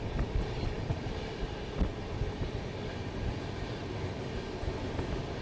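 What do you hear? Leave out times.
Double-decker AC chair-car passenger train running along the track: a steady rumble of wheels on rail with a few light clacks over rail joints.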